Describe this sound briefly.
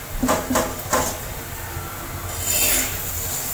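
Metal kitchen utensils clinking against a bowl and an iron tawa.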